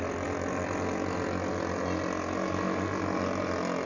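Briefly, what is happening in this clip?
Small 6.5 hp ketinting longtail engines on racing boats running at speed: a continuous, steady engine buzz.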